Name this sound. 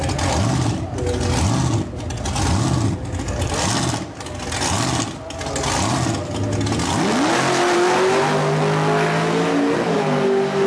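drag car engine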